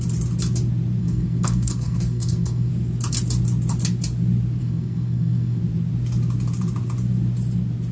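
Typing on a computer keyboard in short runs of keystrokes with pauses between them, over a steady low hum.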